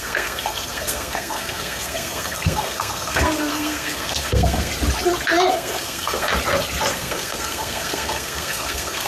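Water running into a bathtub, a steady rush with a few knocks and splashes in the middle.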